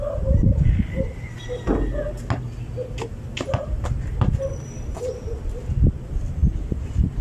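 Basketball bouncing on packed dirt and hitting the hoop: dull thuds with several sharp knocks spread through.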